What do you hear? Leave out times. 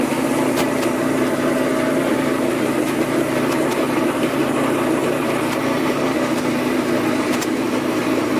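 Gas engine of a Yardmax YD4103 power wheelbarrow running steadily as it drives fully loaded with about 660 lb of gravel and concrete bags.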